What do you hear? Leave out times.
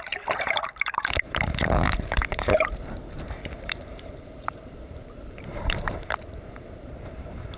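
Water sloshing and gurgling around a camera in shallow water, with scattered sharp clicks and knocks.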